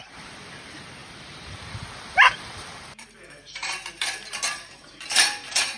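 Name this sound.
dog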